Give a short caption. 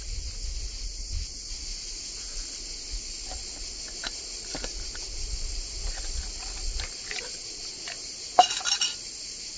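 Steady high-pitched drone of insects.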